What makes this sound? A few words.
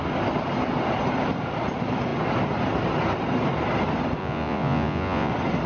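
train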